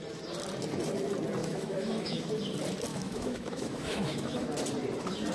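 Background murmur of distant voices, with birds calling.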